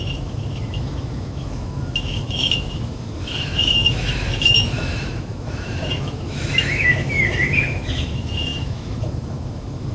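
High insect trills, like crickets, come and go in stretches, and a bird gives a warbling call about six and a half seconds in. A sharp click about four and a half seconds in is the loudest moment.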